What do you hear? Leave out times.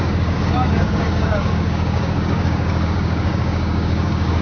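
John Deere 5050D tractor's three-cylinder turbo diesel engine running at a steady, unchanging pitch while pulling a 7-foot rotavator through the soil. Its speed holds with no drop under the load.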